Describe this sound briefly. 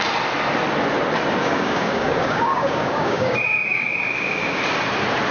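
Ice hockey game sound in an indoor rink: stick and puck clacks and knocks against the boards over indistinct voices from players and crowd.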